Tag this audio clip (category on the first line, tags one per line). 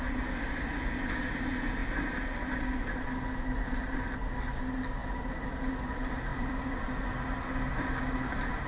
Soundscapes > Nature
alice-holt-forest
phenological-recording
sound-installation
weather-data
nature
raspberry-pi
data-to-sound
artistic-intervention
field-recording
modified-soundscape